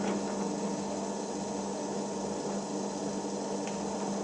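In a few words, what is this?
drill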